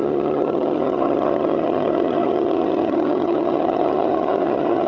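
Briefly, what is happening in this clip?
Yamaha TW200 single-cylinder trail motorcycle engine running under way, its note rising and falling with the throttle.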